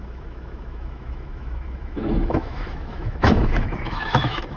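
Car cabin with a steady low road and engine rumble as the car slides off the road into deep roadside snow. It gives a rough burst about two seconds in and a louder thudding rush about three and a half seconds in, as the car ploughs into the snow.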